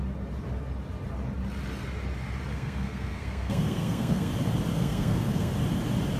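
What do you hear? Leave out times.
Loud, continuous industrial machinery noise in a grain mill, in several abruptly changing stretches.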